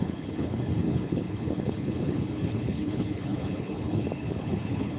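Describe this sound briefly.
Passenger train coach running along the track, heard from its open door: a steady rumble of wheels and running gear with a continual clickety-clack over the rail joints.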